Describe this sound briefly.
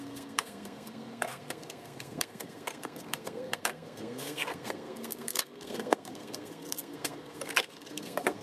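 Hard plastic blister packaging clicking and crackling, and 10-inch steel diamond tile saw blades clinking, as the blades are handled, unpacked and set down on a table, with many irregular sharp clicks. A low hum runs underneath and shifts in pitch a few times.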